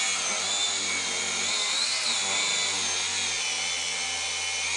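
Angle grinder running against metal at a car's wheel hub: a steady high whine whose pitch wavers slightly as the disc bites.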